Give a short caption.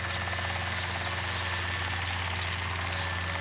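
Minitrike (motorized hang-glider trike) flying overhead, its engine and propeller giving a steady low drone that holds an even pitch. Repeated short high chirps sound above it.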